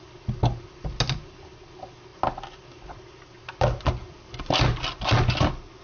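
Hard plastic knocks and clacks from a manual pump-handle food processor as its lid is fitted onto the onion-filled bowl: a few scattered clicks at first, then a quick run of louder knocks over the last three seconds.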